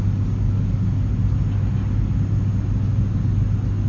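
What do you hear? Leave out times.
Steady low hum with a rumble underneath, unchanging throughout.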